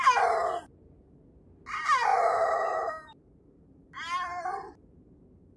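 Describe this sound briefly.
Snow leopard calling.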